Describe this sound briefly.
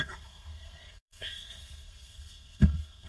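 Kitchen clatter of cookware being handled.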